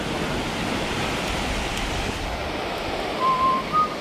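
Ocean surf washing up the beach at the water's edge, with wind buffeting the microphone.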